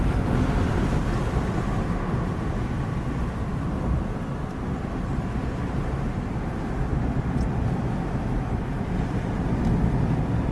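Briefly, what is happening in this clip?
Steady road noise from inside a moving car: tyre and engine rumble as it drives down a winding road.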